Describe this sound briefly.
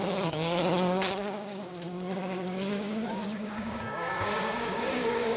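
World Rally Car engines, 1.6-litre turbocharged four-cylinders, run hard on a gravel stage as several cars pass in turn. Their pitch climbs and drops again and again through gear changes.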